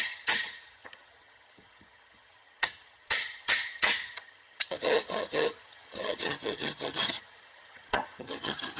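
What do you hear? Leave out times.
Hammer driving nails into pine boards in several bursts of sharp, evenly spaced blows with pauses between. Between the bursts come stretches of faster, denser scraping strokes on wood.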